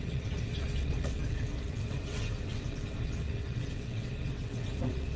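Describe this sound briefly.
Kitchen sink tap running, with water splashing into the sink.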